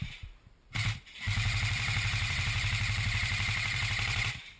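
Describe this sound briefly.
Airsoft electric gun firing.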